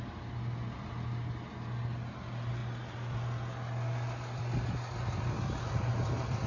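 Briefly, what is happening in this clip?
Bryant heat pump outdoor unit running in cooling mode: a steady low compressor hum over an even rush of noise.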